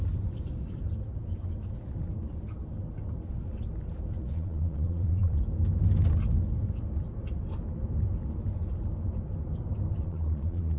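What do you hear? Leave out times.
Car driving along a road: a steady low rumble of engine and tyre noise, with a few brief hissy swells.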